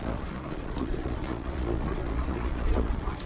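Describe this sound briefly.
A flock of Murzyn domestic pigeons cooing steadily, with occasional short wing flaps.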